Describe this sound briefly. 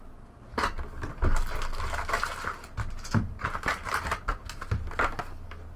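Plastic wrapping and foil trading card packs crinkling as a cardboard hobby box is opened and its packs are pulled out and set down, with several sharp taps scattered throughout.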